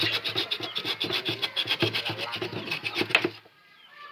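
Hand saw cutting a wooden plank with quick back-and-forth rasping strokes, stopping suddenly about three and a half seconds in.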